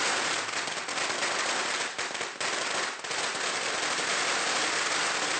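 A string of Chinese firecrackers going off in a rapid, continuous crackle of bangs.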